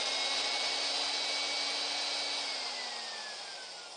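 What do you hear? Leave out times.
Vintage Cummins electric drill with a Versamatic speed reducer on its chuck.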